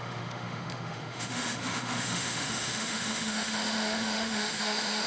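Metal lathe running with a steady hum. About one and a half seconds in, the carbide-insert tool starts cutting the spinning metal workpiece, and a louder scraping hiss with a high whine joins the hum.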